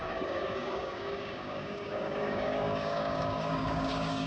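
Stadium Super Trucks' V8 engines racing past the crowd, a loud steady engine note that slides down in pitch as the trucks go by.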